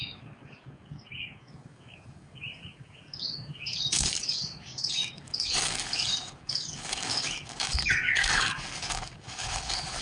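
Small birds chirping faintly, then dry leaves rustling in irregular bursts from about three and a half seconds in as a hand pushes through a pile of them, with one sharper crackle at the start of the rustling.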